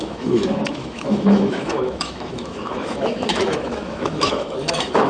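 Eating sounds at a table: many small irregular clicks from chewing and from chopsticks and spoons touching bowls and plates, with faint voices underneath.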